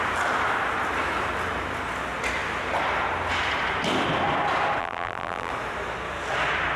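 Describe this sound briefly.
Ice hockey play echoing through an indoor rink: about six sharp cracks of sticks and puck striking.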